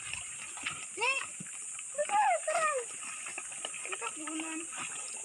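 A few short, wordless vocal sounds from a person's voice, sliding up and down in pitch, over a steady high hiss, with light splashing from piglets in a shallow water basin.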